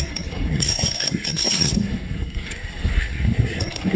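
Spinning reel being cranked to retrieve line, its gears whirring in spurts with a thin high whine, loudest in the first two seconds.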